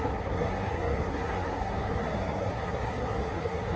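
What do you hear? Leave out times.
A Bombardier Mark II SkyTrain car running in a tunnel, heard from on board.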